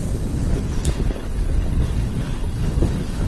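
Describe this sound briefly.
Strong wind buffeting the microphone in a steady low rumble, over choppy open water.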